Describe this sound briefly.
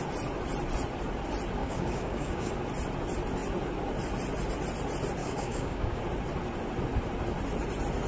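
Charcoal pencil rubbing and scratching on drawing paper in quick repeated strokes.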